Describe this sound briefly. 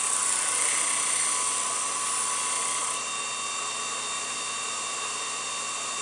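Small electric motor of a mini lathe running with a steady high-pitched whine.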